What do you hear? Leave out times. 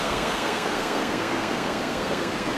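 Rough inlet water and breaking surf rushing steadily, with wind buffeting the microphone.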